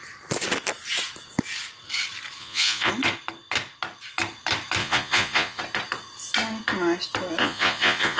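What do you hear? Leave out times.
Wooden spatula knocking and scraping against the side of a stainless steel pot while grated potato is stirred in hot water.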